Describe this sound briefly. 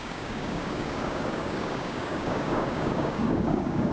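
Steady heavy rain hiss with repeated rolls of thunder.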